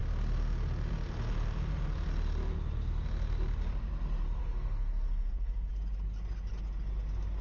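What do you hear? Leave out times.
Heavy truck's diesel engine running, heard from inside the cab as the truck moves slowly.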